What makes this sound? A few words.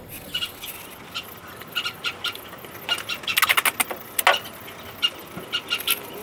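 duct tape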